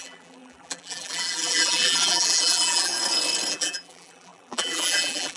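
Flat metal scraper dragging hot coals and ash across a cob oven's floor, the coals clinking against the metal. One long scrape of about three seconds, then a shorter one about four seconds in.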